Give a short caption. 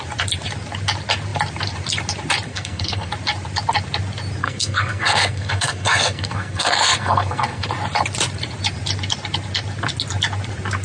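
Close-miked mouth sounds of someone eating chewy tteokbokki rice cakes.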